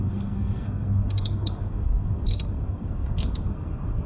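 Ultralight spinning reel clicking in short, irregular ticks while a hooked fish is fought and reeled in, over a low, steady background rumble.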